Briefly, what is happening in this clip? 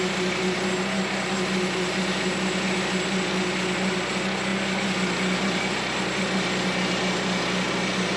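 Woodland Mills portable band sawmill running steadily under load, its gas engine driving the band blade through a log as the mill head is pushed along the cut.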